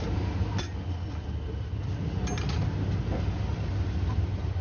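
Metal utensils clinking sharply: once about half a second in, then twice in quick succession nearly two and a half seconds in, over a steady low rumble of street background.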